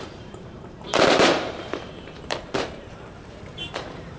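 Fireworks going off: a loud cluster of sharp bangs about a second in, then three single sharp pops spaced out over the following few seconds.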